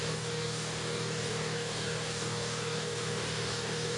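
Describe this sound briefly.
Tow boat's engine running steadily at an even pitch, over a constant hiss of water and wind.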